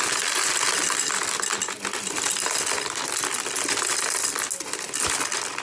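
Dry cereal pouring into a bowl: a continuous clatter of small hard pieces.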